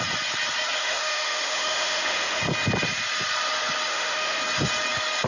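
Handheld hair dryer running steadily with a whining motor and rushing air, drying a gel and freeze-spray mixture on a wig's lace. A few short knocks or clicks are heard, near the start, twice about two and a half seconds in, and twice towards the end.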